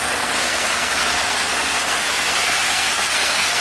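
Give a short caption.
Lego Technic inline-four vacuum engine running without its supercharger: the vacuum cleaner pulling air through it makes a steady rushing drone with a whine, over a fast rhythmic clatter from the plastic pistons and valve gear.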